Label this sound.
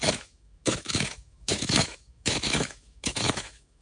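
digging tool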